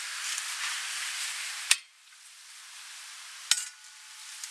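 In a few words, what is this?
whisk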